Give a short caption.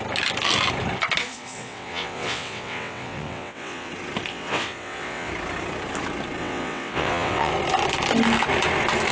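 A car tyre rolling slowly over a series of objects and crushing them, giving loud bursts of crunching and cracking over the engine's low steady running.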